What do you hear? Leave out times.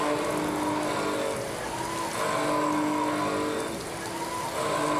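Centroid A560 5-axis CNC machine porting a cylinder head under flood coolant.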